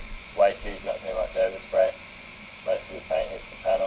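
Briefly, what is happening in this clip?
A man talking throughout, over a steady airy hiss.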